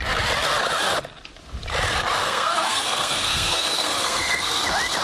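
KEELAT cordless mini electric chainsaw cutting into a longan tree trunk. The motor and chain run loud for about a second, ease off briefly, then run on steadily under load, with a whine that wavers in pitch as the chain bites into the wood.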